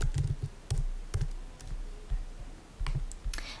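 Typing on a computer keyboard: a quick run of key clicks in the first second and a half, then a few more clicks near the end.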